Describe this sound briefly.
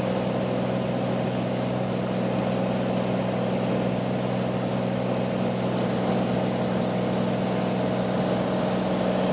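Steady drone of a light aircraft's propeller engine heard from inside the cabin while the plane climbs.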